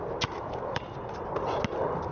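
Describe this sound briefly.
A basketball bouncing and sneakers stepping on an outdoor asphalt court.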